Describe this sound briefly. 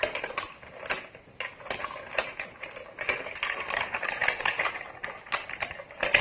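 Plastic treat-dispensing tumbler toy rattling and clattering on a tile floor as a cat bats and rolls it: irregular clicks and rattles with short pauses.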